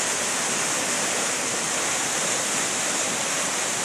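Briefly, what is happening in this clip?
Muddy floodwater of a stream in spate after heavy thunderstorm rain, rushing and churning in a steady, unbroken loud rush.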